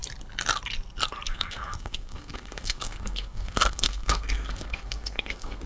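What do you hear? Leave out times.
Close-miked eating of spicy crayfish: crayfish shells cracking as they are peeled, with biting and chewing of the tail meat, a steady run of irregular crunches and clicks.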